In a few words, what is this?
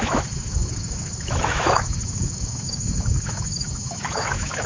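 waves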